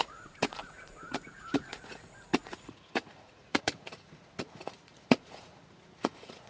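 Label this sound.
hoe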